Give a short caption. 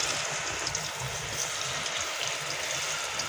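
Potato fries deep-frying in hot oil in a metal karahi.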